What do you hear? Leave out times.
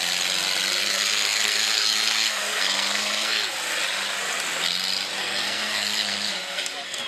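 Fendt tractor's diesel engine working through deep mud.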